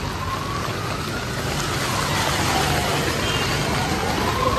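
An emergency vehicle's siren wailing slowly up and down and growing louder, over the steady rush of floodwater running down the street.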